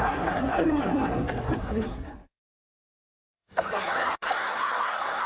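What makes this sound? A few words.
laughter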